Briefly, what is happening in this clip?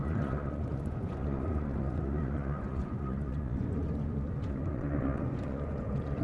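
Airbus A320 jet engines on final approach: a steady low rumble with a thin high whine running over it.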